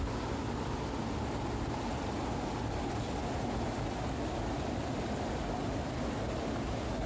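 Steady, loud rush of water from a small waterfall spilling into a shallow rock pool, with splashing as a person ducks and scoops water in the pool.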